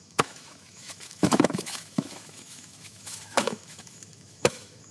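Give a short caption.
A cleaver chopping on a wooden chopping stump.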